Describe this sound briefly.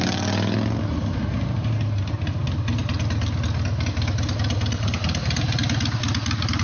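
Motorcycle engine idling loudly.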